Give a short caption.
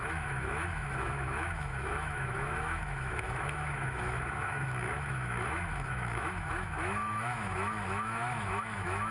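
Arctic Cat Crossfire 800 snowmobile's two-stroke engine running hard while tree riding, the throttle repeatedly blipped so the engine note rises and falls over and over.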